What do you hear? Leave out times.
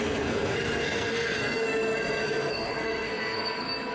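Double-stack intermodal container well cars of a freight train rolling past close by, a steady rumble of wheels on rail with sustained squealing tones from the wheels.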